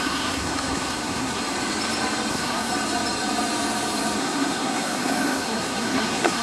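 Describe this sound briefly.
Gresley V2 three-cylinder steam locomotive drawing its train slowly past at close range. The running noise is steady, with a few sharp clicks and some thin, squealing tones from the wheels and motion.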